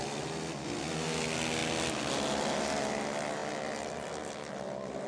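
A pack of racing quads (ATVs) at full throttle just after the start, several single-cylinder engines revving high together with their pitches rising and overlapping, loudest about one and a half to two and a half seconds in.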